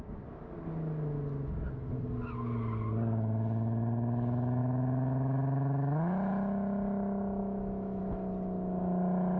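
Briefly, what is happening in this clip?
A car engine running loudly at steady, high revs.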